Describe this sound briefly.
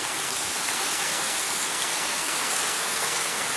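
Heavy rain pouring steadily onto standing floodwater: an even, unbroken hiss of drops splashing into the water.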